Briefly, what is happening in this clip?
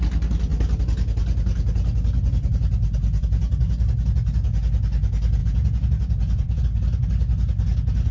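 Chevrolet Camaro's engine idling with a steady low drone.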